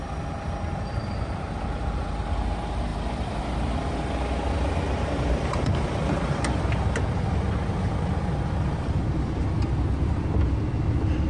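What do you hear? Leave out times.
DAF XF480 truck's six-cylinder diesel engine idling steadily, with a few sharp knocks and thuds over it.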